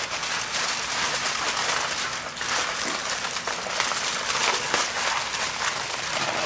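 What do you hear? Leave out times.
Aluminium foil crinkling and rustling continuously as several sheets are pressed and folded by hand over cups and plates, a dense crackle of many small crinkles.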